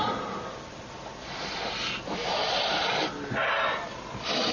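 A man sniffing and snorting hard through his nose, several separate snorts with the sharpest about three and a half and four and a half seconds in: snorting a powdered drug.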